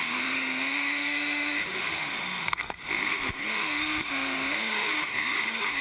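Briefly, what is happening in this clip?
Motocross bike engine racing around a dirt track.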